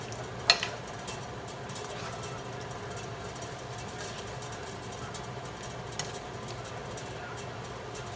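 Steady low mechanical hum, with quiet stirring of a simmering stew in a nonstick skillet and one sharp knock of the spatula against the pan about half a second in.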